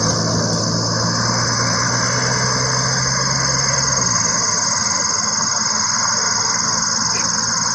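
Steady high chirring of insects in the roadside grass, with the low hum of a car driving away that fades out about halfway through.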